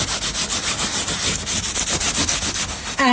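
A smooth black touchstone (kasauti) rubbed back and forth in quick strokes on the gold zari woven into a silk-cotton saree, to test whether the zari is real gold. The rubbing stops about three seconds in, when a woman starts speaking.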